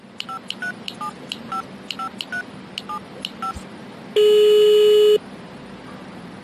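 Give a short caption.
A telephone number is dialled on a keypad: a quick run of short two-note touch-tone beeps.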